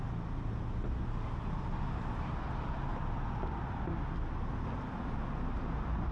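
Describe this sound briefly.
City road traffic: a steady hiss and rumble of cars passing on the street, swelling a few times as vehicles go by.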